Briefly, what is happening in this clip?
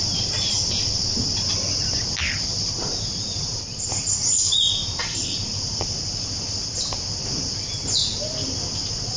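A steady, high insect chorus over forest.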